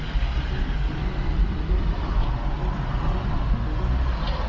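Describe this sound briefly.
Car cabin noise of a car pulling slowly forward in a traffic jam: a steady low engine and road rumble.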